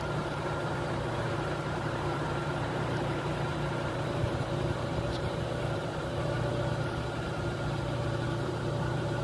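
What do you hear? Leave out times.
A steady, unchanging engine-like hum with a few constant tones, as of an engine idling.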